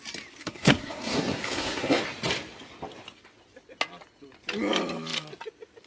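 A brick chimney stack pushed over by hand, toppling with a sharp crack about a second in and then a clatter of falling bricks and mortar for a second or two. A man shouts near the end.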